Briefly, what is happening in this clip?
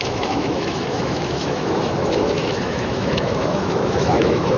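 Footsteps on dry grass with faint, irregular clicks and rattles of a walking Marine's gear, over a steady outdoor rumble.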